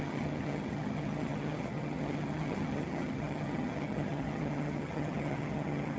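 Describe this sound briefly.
Continuous colour coating line for mild steel strip running: a steady, unbroken machinery noise with a low hum, from the strip rollers and the curing oven's blowers.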